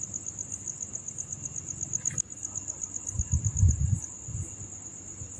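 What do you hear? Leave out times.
Insects trilling steadily on one high pitch with a fast pulsing rhythm.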